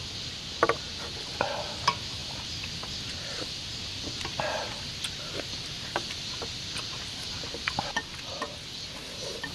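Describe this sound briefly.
Scattered eating sounds, chewing and slurping noodles with sharp clicks of utensils against dishes, over a steady high chirring of insects.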